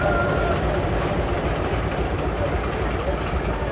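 Steady low rumble and noise of a train in motion on rails, with faint voices in the background.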